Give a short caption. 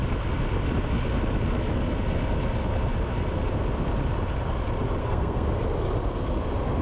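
Motorcycle ridden along a gravel road.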